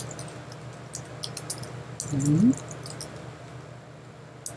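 Computer keyboard keys clicking as text is typed: scattered keystrokes, most in the first two seconds and one more near the end. A brief hummed voice sound comes about two and a half seconds in.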